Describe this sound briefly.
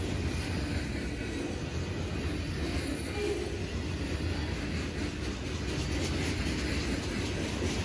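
Freight cars of a manifest freight train rolling past at close range: a loud, steady rumble of steel wheels on the rails.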